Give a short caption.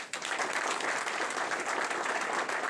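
A roomful of people applauding, a dense clatter of many hands clapping that starts abruptly and keeps up steadily.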